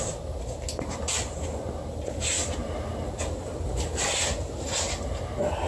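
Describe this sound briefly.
A few faint clicks and light taps from hands handling the bare aluminium V6 engine.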